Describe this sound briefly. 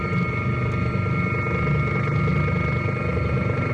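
Helicopter heard from on board.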